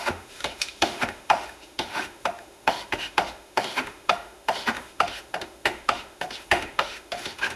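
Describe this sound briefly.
Immersion stick blender in thick soap batter in a crock pot.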